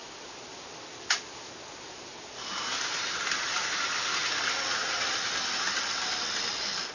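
A single sharp click, then an N gauge model train running on the track: a steady small-motor whirr with wheel noise and a faint high whine, starting about two and a half seconds in and cutting off suddenly near the end.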